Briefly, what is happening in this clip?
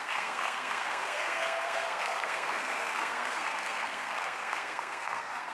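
Concert hall audience applauding steadily.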